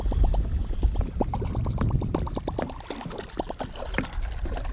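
Water splashing and gurgling close by in a quick, irregular patter, over a steady low rumble.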